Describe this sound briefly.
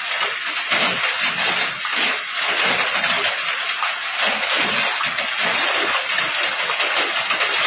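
Heavy rain falling steadily onto floodwater: an even hiss made of many small drop hits.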